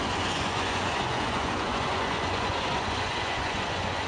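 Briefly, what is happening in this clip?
Loud, steady city street noise: a heavy tow truck's engine running amid passing traffic.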